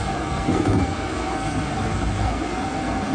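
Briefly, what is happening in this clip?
Steady low room hum in a hair salon.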